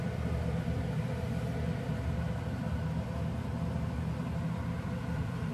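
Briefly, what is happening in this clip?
Oil sizzling as flour-battered chili peppers deep-fry in a wok, with a metal strainer ladle clicking and scraping against the pan.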